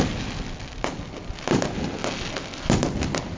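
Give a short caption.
Aerial fireworks display.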